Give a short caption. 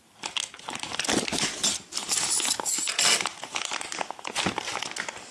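Clear plastic packaging crinkling and crackling as it is handled and opened.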